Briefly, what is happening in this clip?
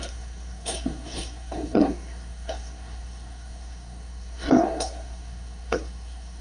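Kitchen knife cutting through a peeled luffa and knocking on a plastic cutting board: irregular knocks.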